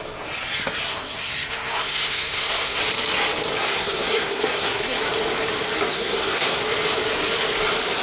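Liquid nitrogen being poured from a dewar into a steel bowl of ice cream mix, boiling off with a steady hiss and sizzle that starts about one and a half seconds in and builds. A steady low tone runs under it, and a spoon scrapes and stirs in the bowl.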